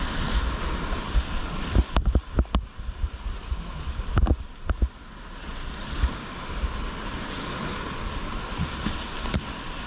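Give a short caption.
Whitewater of a river rapid rushing steadily, with wind buffeting a GoPro's microphone.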